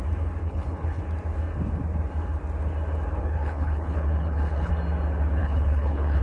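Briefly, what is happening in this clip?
Diesel-electric freight locomotives hauling a CSX freight train on approach: a steady low engine rumble that grows louder and fuller as the train nears.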